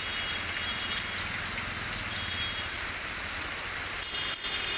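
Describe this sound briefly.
Heavy rain hissing steadily on a busy road, with traffic moving through it and vehicle horns honking.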